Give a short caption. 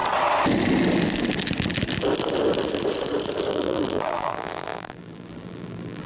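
Small balls rolling and rattling down plastic rain-gutter tracks, in several short takes that cut off abruptly.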